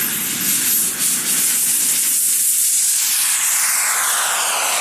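Radio-controlled model jet's turbine at full power on its takeoff run: a loud rushing hiss that swells at the start, then sweeps down in pitch as the plane passes and climbs away.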